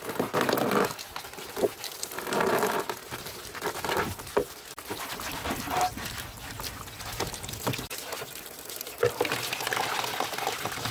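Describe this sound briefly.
A sponge scrubbing a rusty metal scale part in a plastic tub of soapy water: rough rubbing strokes in bursts with swishing water. A few sharp knocks come through.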